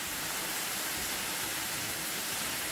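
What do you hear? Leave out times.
Drumstick leaves frying in a pan of ghee, sizzling with a steady hiss.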